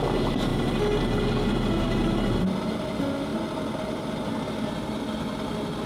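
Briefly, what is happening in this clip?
Water boiling in a stainless steel steamer pot over a gas burner, a steady bubbling hiss.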